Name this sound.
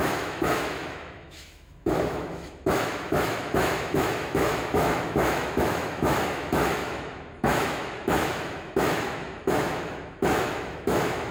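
hammer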